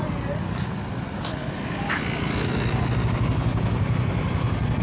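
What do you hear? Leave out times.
Street traffic with a motorcycle engine running.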